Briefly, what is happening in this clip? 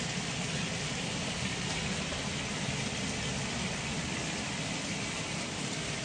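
Model trains running on the layout.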